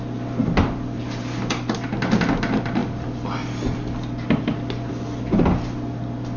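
Rubber spatula scraping thick cake batter out of a stainless steel mixing bowl, with a few sharp knocks of spatula and bowl, about half a second in and twice more around the middle, and soft scraping between.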